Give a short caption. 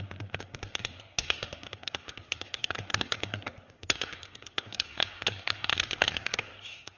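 Body percussion by four players: fast interlocking hand claps and slaps on chest and thighs in a tight rhythm.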